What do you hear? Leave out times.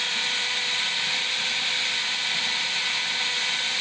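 Electric food processor running, chopping raw beef mince with spices and onion into a paste. A few clicks as the lid goes on.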